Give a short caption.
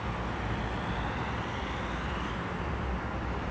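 Steady city road traffic: a continuous wash of cars and buses on the streets below.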